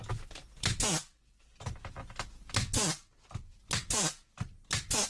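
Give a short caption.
Pneumatic 18-gauge brad nailer firing nails into wooden shiplap ceiling boards.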